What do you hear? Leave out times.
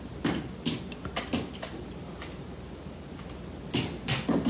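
Pets' feet and claws clicking and knocking on a hardwood floor.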